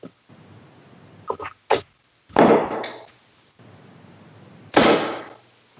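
Two steel-tip darts hitting a Winmau Blade 5 bristle dartboard, about two and a half seconds apart, each a sharp hit that fades quickly. A few lighter clicks come shortly before the first hit.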